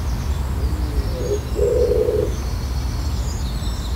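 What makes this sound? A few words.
dove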